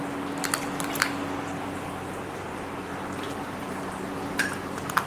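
Eating sounds: a few short wet smacks and squishes as rice and prawn curry are mixed and eaten by hand, two about half a second in and two near the end, over a steady low background hum.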